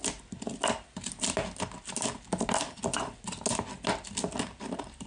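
Stone pestle grinding and crushing wet allspice berries in a volcanic-stone molcajete: rough scraping and knocking strokes of stone on stone, irregular, about three a second.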